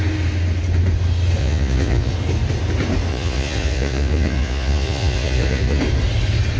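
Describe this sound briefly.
A diesel-hauled freight train passing in heavy rain, with a deep locomotive engine rumble and wheels clicking over the rail joints.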